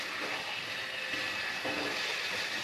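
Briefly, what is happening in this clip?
Chicken and potato curry sizzling in a metal wok while a metal spatula stirs and scrapes the pan.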